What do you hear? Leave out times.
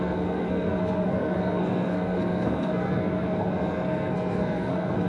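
Steady drone inside the cabin of a taxiing Embraer 170 jet, its twin engines at idle with the cabin air running, a constant hum running through it.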